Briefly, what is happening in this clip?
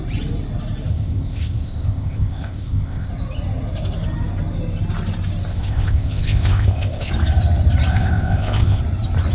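Outdoor village ambience: small birds chirping in short, quick calls over a steady high-pitched insect drone, with a low steady rumble underneath.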